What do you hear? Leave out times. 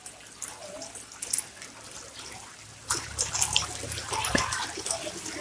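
A crowd of red common carp splashing and slurping at the water's surface as they scramble for food.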